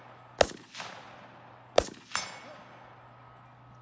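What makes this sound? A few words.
rifle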